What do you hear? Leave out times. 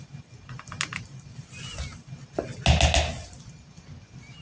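Scattered clicks, taps and knocks of plastic containers and a plastic measuring spoon being handled while colourant powder is scooped from a jar into a plastic cup.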